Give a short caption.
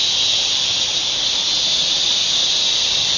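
A steady, high, hissing drone of insects in the forest.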